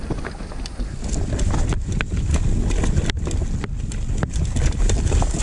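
Mountain bike descending a rough dirt trail: a steady low rumble from the tyres and wind on the camera microphone, with frequent sharp rattles and knocks from the bike over the bumps.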